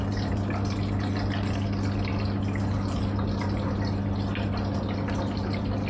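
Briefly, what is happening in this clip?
Aquarium water trickling and dripping, with many small ticks, over a steady low hum from the tank's running equipment.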